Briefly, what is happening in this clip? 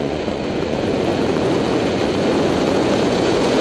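Wind rushing over the microphone of an action camera on a moving motorbike, with engine and road noise blended into a steady roar.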